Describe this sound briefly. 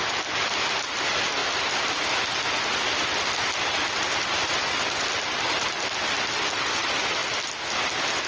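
Steady rain falling on a wet road and its puddles: an even hiss with a few sharper drop hits.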